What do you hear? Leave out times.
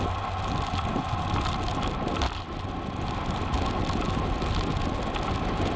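Wind buffeting the microphone over the tyre and road noise of a cross bike being ridden on a paved road, with occasional knocks from bumps.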